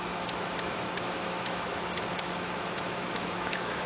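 Key clicks of the iPod touch's on-screen keyboard as a word is typed one letter at a time: short, light, high-pitched clicks at an uneven pace of two or three a second.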